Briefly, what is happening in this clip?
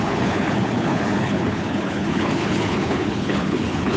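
Heavily loaded freight train wagons rolling past, loud and steady, with wheels clacking over rail joints above a continuous rumble.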